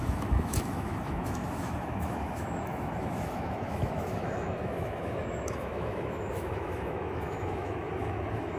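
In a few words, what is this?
dog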